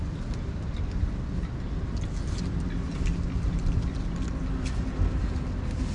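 Wind buffeting the microphone with a steady low rumble, over small scattered clicks of cats crunching dry kibble close by. A faint steady engine hum comes in about a third of the way through.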